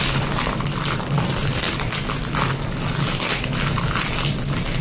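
Plastic zip-top bag crinkling and rustling as hands knead rice flour and white glue inside it, mixing cold porcelain clay: a run of irregular crackles, a few louder squeezes standing out.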